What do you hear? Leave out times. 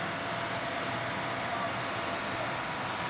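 The Mekong slow boat's engine running steadily under way, a constant drone with a faint steady whine, heard from inside the open passenger cabin.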